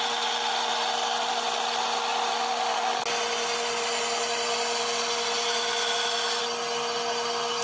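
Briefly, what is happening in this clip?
Bandsaw running with a steady hum while its blade cuts through a pine board. The sound changes abruptly several times.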